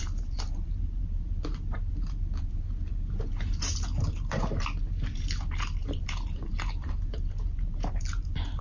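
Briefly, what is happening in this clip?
A person chewing and biting fried potatoes and roasted chicken, with many short crunches and mouth sounds.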